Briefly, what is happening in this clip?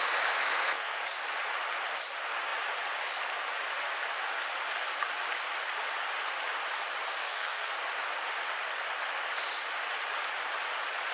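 Mountain headwater stream rushing over rocks and small cascades: a steady, dense rush of flowing water.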